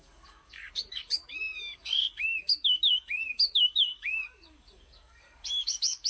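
A small caged songbird likened to a flamboyan, singing in full voice. It gives quick runs of clear whistled notes, each one dropping in pitch, in two phrases split by a short pause near the middle.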